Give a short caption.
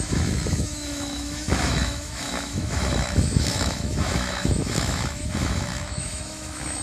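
Compass Specter radio-controlled helicopter flying overhead: a steady rotor hum with a thin high whine, the pitch shifting slightly as it manoeuvres.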